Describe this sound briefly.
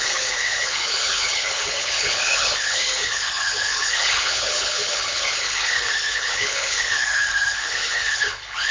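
Kyosho Mini-Z AWD 1:24 RC car's small electric motor and drivetrain whining, the pitch rising and falling constantly as the throttle is worked through drifts.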